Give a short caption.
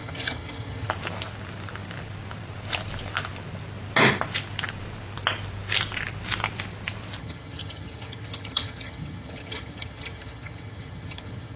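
Slime squeezed out of a plastic piping bag onto a plate of slime: faint, scattered crackles and pops.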